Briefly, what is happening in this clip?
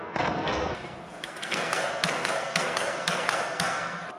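Skateboard wheels rolling over a concrete floor, with repeated clicks.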